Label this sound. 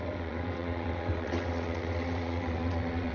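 excavator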